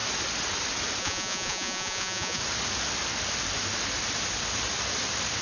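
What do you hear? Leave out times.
Water from a man-made waterfall pouring down stepped stone and brick into a pool, a steady splashing rush that never lets up.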